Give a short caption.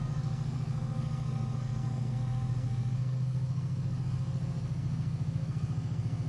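Class 68 diesel-electric locomotive's Caterpillar V16 engine working hard as it pulls away with a loud, steady drone, a high whine rising in pitch over it.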